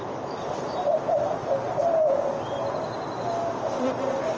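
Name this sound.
bee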